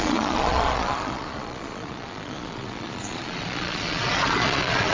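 Honda Brio's small four-cylinder petrol engine on its first start after the rebuild: a low rumble for about the first second as it catches, then running steadily at idle.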